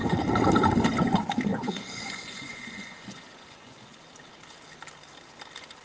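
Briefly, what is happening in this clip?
Scuba diver breathing through a regulator, heard underwater.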